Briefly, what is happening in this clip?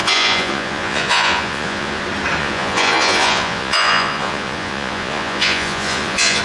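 Metal spatula knocking and scraping against a wok, about eight irregular clanks, some with a short metallic ring, as stir-fried food is scraped out.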